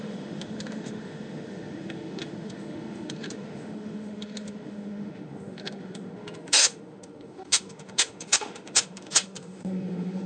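Metal clinks of steel bolts being handled and set into a cover plate on a cast gearbox housing: one longer clatter about six and a half seconds in, then five quick sharp clicks, over a low steady hum.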